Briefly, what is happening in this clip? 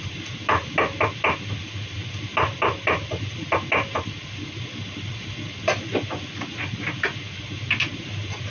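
Knife chopping on a cutting board.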